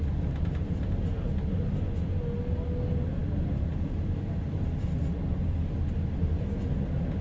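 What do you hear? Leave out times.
Passenger train running at speed through a long rail tunnel, heard inside the carriage at its rear end door: a steady, loud rumble of wheels on the rails, with scattered clicks and rattles.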